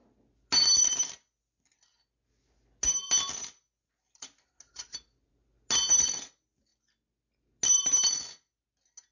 Sound effects > Objects / House appliances
METLImpt-Samsung Galaxy Smartphone, CU Wrench, Drop, On Tile Nicholas Judy TDC
Wrench drops on tile.
wrench, drop, tile, foley, Phone-recording